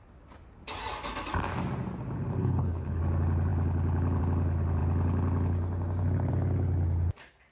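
A car engine cranks and catches with a loud burst about half a second in, then settles into a steady, deep idle. The sound cuts off abruptly near the end.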